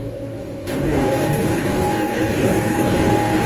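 Workshop production machinery running with a steady mechanical hum. About half a second in it gets louder and a steady high whine joins it.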